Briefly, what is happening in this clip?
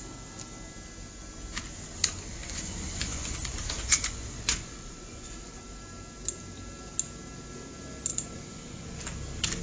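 Computer keyboard keystrokes: about a dozen separate taps at an uneven, unhurried pace with short pauses between them.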